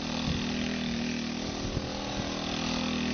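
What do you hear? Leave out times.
2012 Gio Spyder 70cc mini ATV engine running as the quad circles.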